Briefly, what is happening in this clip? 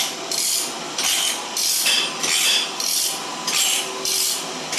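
Saw-sharpening grinder working along a band saw blade.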